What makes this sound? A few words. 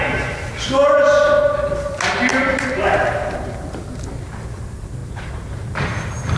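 knock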